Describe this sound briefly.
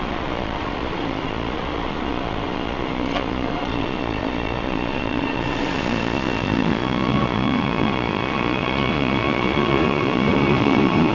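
Double-deck regional train, pushed by a class 147 electric locomotive, running past along the platform.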